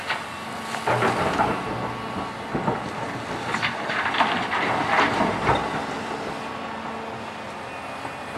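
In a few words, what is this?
excavator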